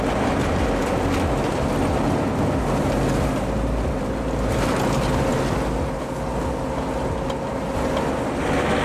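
Steady road and engine noise of a Toyota HiAce-based camper van cruising along a paved road: a continuous low rumble with a faint steady hum.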